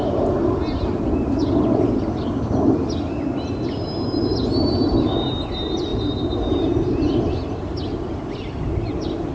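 Outdoor ambience: a steady low rushing noise with many short bird chirps and a few held whistles over it throughout.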